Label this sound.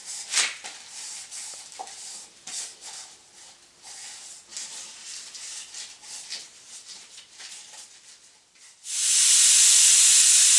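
spray gun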